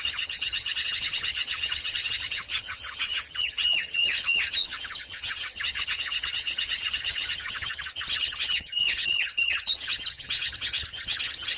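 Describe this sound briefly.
Mangrove whistler singing.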